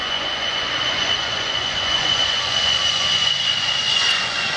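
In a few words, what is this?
jet airliner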